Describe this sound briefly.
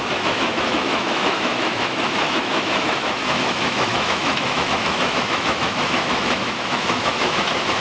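Old mill water wheel turning under running water, a steady, loud splashing and rushing with a churning clatter.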